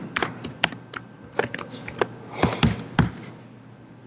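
Typing on a computer keyboard: an irregular run of quick keystrokes, with two louder strokes near the end.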